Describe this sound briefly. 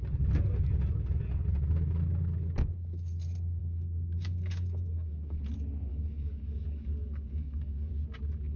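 Holden VZ SS Ute's 5.7 L V8 idling, heard from inside the cabin.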